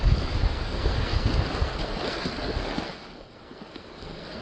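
Wind buffeting the microphone over the wash of the sea on rocks. The wind noise eases off about three seconds in, leaving the quieter hiss of the water, then picks up again near the end.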